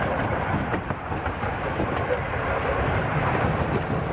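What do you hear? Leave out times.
Steady running noise of a miniature park train's cars rolling along the track, heard from aboard the moving train.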